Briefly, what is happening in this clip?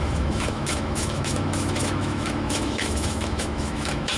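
Deck of oracle cards being shuffled by hand: soft scattered card slaps.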